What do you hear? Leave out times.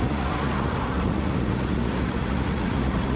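Motorbike riding along at a steady pace: even engine and road noise mixed with wind on the microphone.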